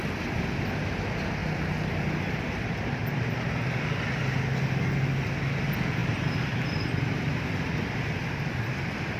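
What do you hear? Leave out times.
Steady street traffic noise, a low even hum of passing vehicles.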